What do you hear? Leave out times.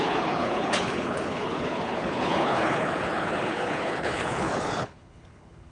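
Oxy-acetylene cutting torch hissing steadily as its oxygen jet cuts through the steel of an I-beam.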